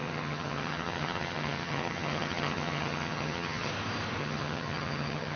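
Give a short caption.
Steady traffic noise of a busy city street: an even rush of passing vehicles.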